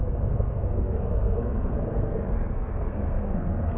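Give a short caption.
Steady road traffic on a busy city avenue, with vehicle engines passing close.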